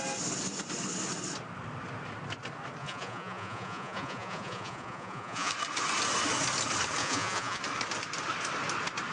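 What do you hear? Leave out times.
Narrow-gauge steam train.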